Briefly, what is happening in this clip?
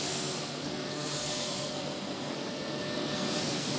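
Automatic-feed CNC wood lathe running and machining a round wooden blank: a steady, loud mechanical din with a constant whine.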